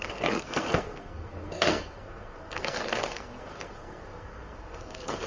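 Plastic courier mailer bag crinkling and rustling in four short bursts as hands pull it open and handle it.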